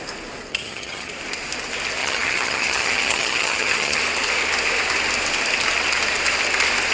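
Large concert-hall audience applauding, the clapping swelling about one and a half seconds in and growing steadily louder.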